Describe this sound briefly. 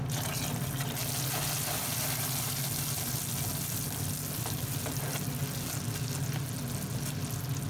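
Hot sugar syrup in a saucepan, stirred with a silicone spatula.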